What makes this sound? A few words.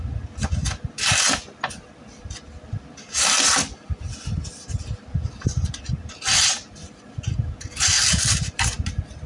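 knife cutting paper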